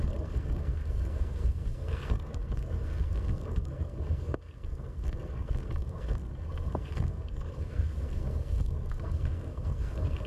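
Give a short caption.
Wind buffeting the microphone of a camera mounted on a windsurfer's rig, a loud steady rumble, with water rushing and slapping under the board as it sails.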